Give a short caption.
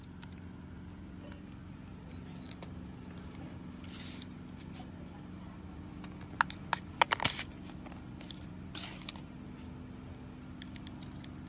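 Small clicks and scrapes of a screwdriver and a thin metal pick working on an angle grinder's plastic housing and brush holder.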